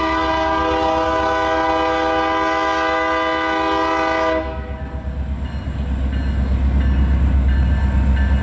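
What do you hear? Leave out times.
Norfolk Southern diesel locomotives sounding their multi-note air horn in the grade-crossing pattern of long, long, short, long.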